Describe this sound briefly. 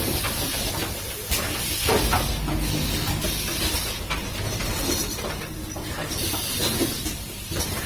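Automatic rapid test kit assembly machine running.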